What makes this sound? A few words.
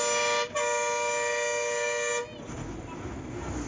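vehicle horn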